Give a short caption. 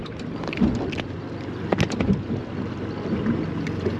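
Wind buffeting the microphone and choppy water slapping against a small fibreglass boat's hull.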